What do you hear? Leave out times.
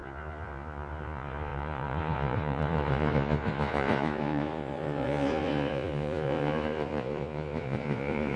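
Tobu 9000 series ten-car electric commuter train approaching and running close past, building to a loud rumble of wheels on rail. A whine from the train slides steadily down in pitch as the cars go by.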